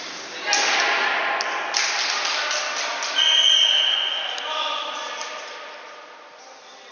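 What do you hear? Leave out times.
Futsal players' voices calling out across a reverberant indoor sports hall, with the occasional sharp thud of the ball being kicked or bouncing on the wooden floor.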